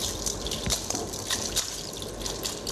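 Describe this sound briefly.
Water sloshing in a stainless-steel bowl as blanched red chard is swirled through ice water with a wire skimmer to cool it, with light clinks of the metal skimmer against the bowl.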